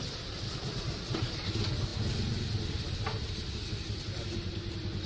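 Street traffic: a motor vehicle engine running steadily with a low, pulsing rumble under an even hiss, with a couple of faint clicks.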